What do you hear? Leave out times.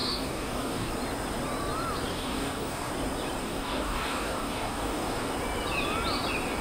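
Birds calling.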